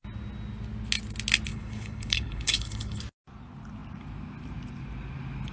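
An in-shell peanut being cracked open by hand: a handful of short, dry cracks and crackles between about a half and two and a half seconds in, over a steady low hum.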